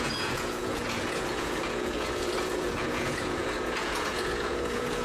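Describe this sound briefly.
Chamberlain RJO20 jackshaft garage door opener running with a steady hum and frequent clicks and rattles as it drives the sectional door closed, its button held down to set the close travel limit.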